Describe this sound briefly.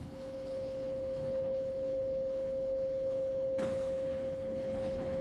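Electric metro train heard from inside the car, its traction motors whining in several falling tones as it slows, over rumbling wheel and rail noise.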